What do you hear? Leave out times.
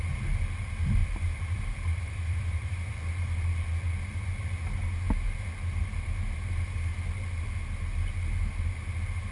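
A boat on a river: a low, steady rumble with wind buffeting the microphone.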